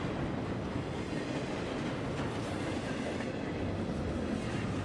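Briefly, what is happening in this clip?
Union Pacific double-stack intermodal container cars rolling past at speed: continuous rumble and rattle of steel wheels on rail.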